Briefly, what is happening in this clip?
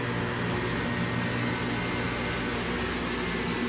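CDL La Fendeuse reverse osmosis machine running just after start-up, its high-pressure pump and motor making a loud, steady hum while it concentrates maple sap.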